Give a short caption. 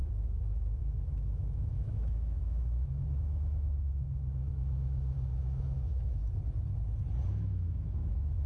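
Old-body-style pickup truck's engine and exhaust, a steady deep rumble inside the cab while it is driven along at low speed.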